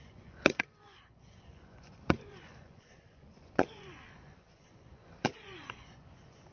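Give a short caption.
Baseball bat smashing a pumpkin.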